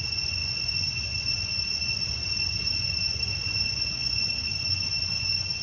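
Cicada chorus: a steady, high-pitched buzzing drone at one unchanging pitch, over a low rumble of wind on the microphone.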